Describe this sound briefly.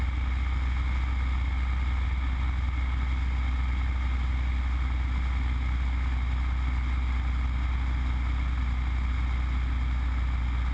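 Yak-52's nine-cylinder radial engine and propeller running in flight, heard from inside the cockpit: a steady, loud, low drone that holds level throughout.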